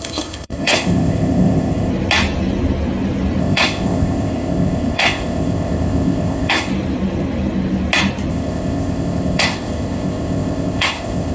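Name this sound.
metronome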